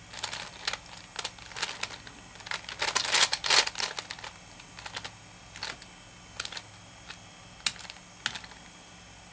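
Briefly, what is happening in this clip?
Layers of a V-Cube 7 (7x7x7 puzzle cube) being turned by hand.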